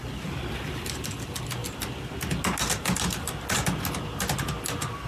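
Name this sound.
clicks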